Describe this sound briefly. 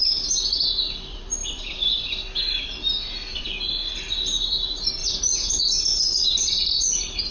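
A dense chorus of many birds chirping at once: short, high-pitched calls overlapping without a break.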